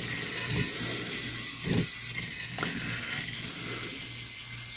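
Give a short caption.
Small battery-powered handheld resin mixer running with a steady, faint low hum as it stirs acrylic paint in a cup, keeping its speed without slowing down in the paint. A few faint knocks come through.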